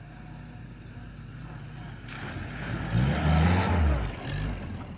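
WWII-style military jeep driving past on a dirt track: its engine grows louder as it approaches, rises in pitch as it comes close about three seconds in, then drops away, with tyres on loose dirt. The sound cuts off suddenly near the end.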